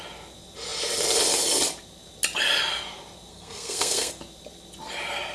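Close-up slurping of noodle soup broth drunk straight from the bowl: one long slurp about half a second in, then several shorter slurps.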